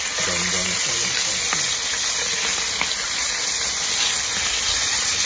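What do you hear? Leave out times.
Salmon head pieces sizzling steadily as they fry in oil in a nonstick skillet, with a few sharp clicks of metal tongs against the pan as the fish is turned.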